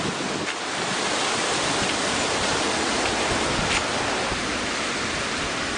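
Wind rushing and buffeting against the microphone: a steady, even rush with restless low rumbling.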